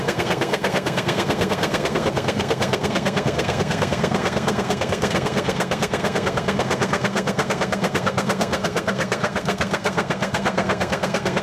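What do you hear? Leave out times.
An engine running steadily with a rapid, even beat.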